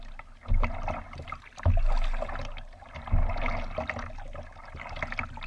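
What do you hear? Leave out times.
Water lapping and gurgling against a kayak's hull, with irregular low slaps of small waves striking the bow.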